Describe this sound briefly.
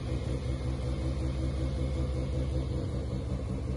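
Mazda RX-7's half-bridge-ported rotary engine idling with a steady, choppy "brap brap" lope, the uneven idle typical of a bridge-ported rotary.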